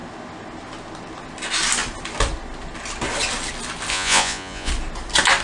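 Foil-wrapped baseball card packs crinkling and rustling as they are handled, in irregular bursts that start about one and a half seconds in and get louder toward the end.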